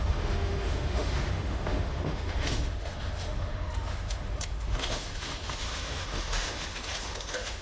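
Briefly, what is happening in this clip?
Demolition excavator working its grab on the building.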